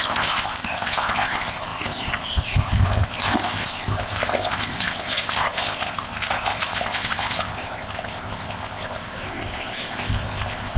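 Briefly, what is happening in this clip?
Hands splashing and swishing in shallow stream water while rinsing vegetables, with water trickling and dripping in a run of short splashes.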